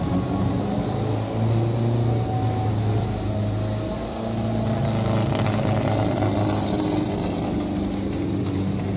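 Large bus engine running at idle with a steady low hum that dips briefly about four seconds in and then picks up again.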